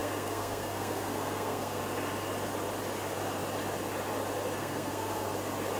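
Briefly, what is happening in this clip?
Steady hum of aquarium air pumps with the constant bubbling of air-driven sponge filters across many fish tanks at once.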